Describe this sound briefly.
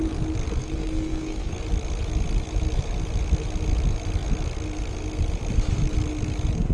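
Wind buffeting an action camera's microphone and tyre noise while a Trek Domane AL 2 road bike rolls along asphalt.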